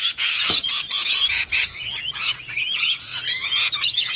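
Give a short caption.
A flock of rainbow lorikeets screeching and chattering nonstop, many high-pitched calls overlapping.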